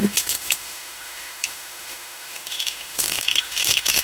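Brass valve and fittings on a steel pressure-pot lid being handled: sharp metal clicks and rattles in the first second, then a single click, then another cluster of clicks near the end, with a quiet gap between.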